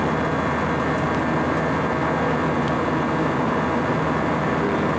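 Jet airliner cabin noise in flight, heard from a window seat beside the wing-mounted turbofan engine: a loud, steady rush of engine and airflow noise with a faint steady hum.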